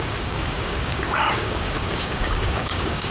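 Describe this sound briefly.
Close mouth sounds of a man eating ripe jackfruit pods: scattered sharp wet lip smacks and clicks, with a few short chewing and sucking sounds in between.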